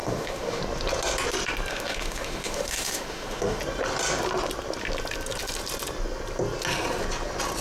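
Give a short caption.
A pot of brown lentils simmering with a steady bubbling. A metal ladle stirs through it, clinking and scraping against the stainless-steel pot.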